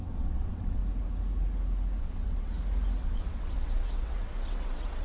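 Outdoor nature ambience: a steady low rumble under a faint high insect buzz, with a few faint bird chirps about halfway through.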